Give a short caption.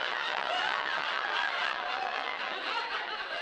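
Studio audience laughing, steady and unbroken throughout.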